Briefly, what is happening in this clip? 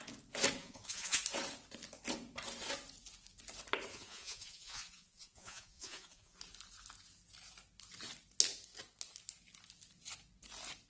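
Hands squeezing, stretching and folding a thick crunchy slime mixed with small beads. It crackles and pops in quick irregular bursts as trapped air and beads are squeezed.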